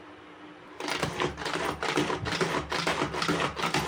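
Hand-operated plunger chopper being pumped, starting about a second in: a fast run of clattering strokes, about four a second, as its spinning blades chop onion and garlic in the bowl.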